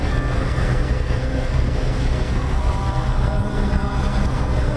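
A Lagoon 40 sailing catamaran's diesel engine runs steadily under way, a constant low rumble, with wind buffeting the microphone.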